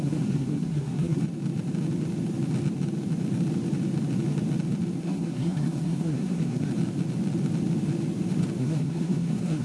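Steady in-flight cabin noise inside a Boeing 777-200 airliner: the jet engines and rushing air make a constant low rumble with no change in level.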